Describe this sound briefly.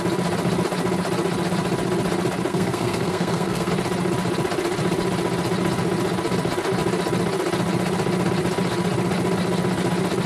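CNY portable computerized embroidery machine running steadily, its needle stitching rapidly with a constant motor hum while the embroidery unit drives the hoop through the design.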